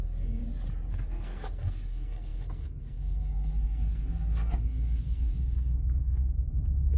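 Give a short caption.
2009 Chevy Tahoe Hybrid heard from inside the cabin as it pulls away and gathers speed.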